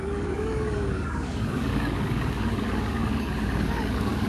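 Mercury 200 outboard motor pushing a boat along at speed: a steady engine drone mixed with rushing water and wind noise.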